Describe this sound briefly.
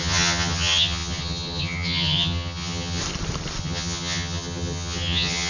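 Dry bamboo leaf litter crunching and rustling.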